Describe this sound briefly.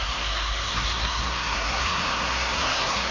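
Arrma Felony 6S electric RC car's brushless motor whining, rising and falling in pitch as it accelerates and drifts, with its tyres hissing on the paving stones and wind rumbling on the microphone. The sound changes abruptly several times.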